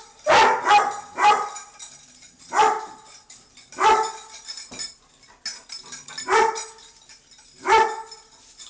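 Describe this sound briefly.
A dog barking.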